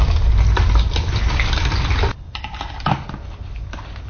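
Liquid hull cleaner poured from its bottle through a funnel into a plastic spray bottle, the pour stopping suddenly about two seconds in. Then a few light plastic clicks and rattles as the trigger sprayer is handled and fitted on the bottle.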